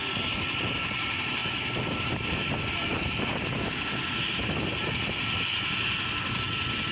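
Mi-17 helicopter running on the ground with its rotors turning: a steady high whine from the twin turboshaft engines over a dense, fast-beating low rotor rumble.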